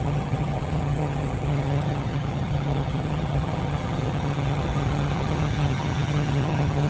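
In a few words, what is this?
bus engine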